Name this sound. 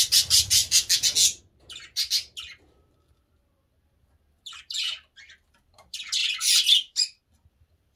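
budgerigar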